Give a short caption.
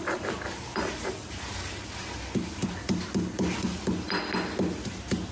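Stone pestle pounding and grinding mint leaves and a green chilli in a stone mortar.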